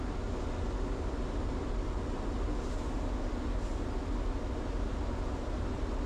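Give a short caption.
Steady in-cab running noise of a battery-converted trolleybus moving slowly over a wet gravel yard.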